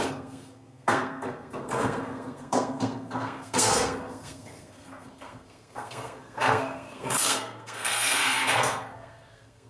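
Stainless steel tubular grill rack being fitted into the sockets of a steel fire-pit grill: a series of sharp metal knocks and clanks, with a longer scraping clatter about seven and a half seconds in.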